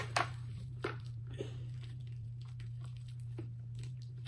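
Handling noise from a football helmet's snapped-in inside padding and shell being tugged at: a few scattered light clicks and rustles, with one sharper click near the end.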